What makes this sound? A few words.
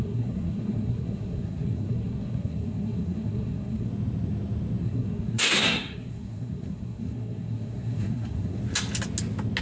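rifle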